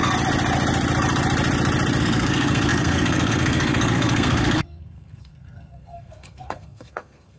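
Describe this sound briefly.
Stationary single-cylinder diesel engine running steadily as it drives a wood lathe.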